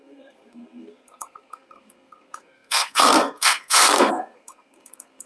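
Cordless drill/driver running in four short bursts, driving the mounting screws of a duplex receptacle into a metal electrical box. Faint clicks come first, then the bursts about two and a half seconds in, all over within under two seconds.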